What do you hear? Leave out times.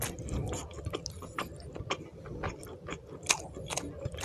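Close-miked eating sounds: rice and egg curry gravy squished together by hand and chewed by mouthful, a steady run of small wet clicks and squelches.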